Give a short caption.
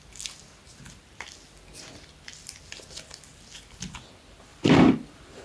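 Thick slime squeezed out of small plastic tubs, crackling and squelching while the plastic crinkles.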